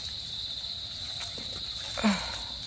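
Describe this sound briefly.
Steady high-pitched chirring of night insects, with faint scraping ticks from a small knife cleaning soil off a mushroom stem.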